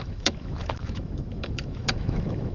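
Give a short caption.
Wind buffeting the microphone over an open lake, a steady low rumble, with scattered sharp knocks and clicks from the landed walleye and gear being handled on the boat's deck.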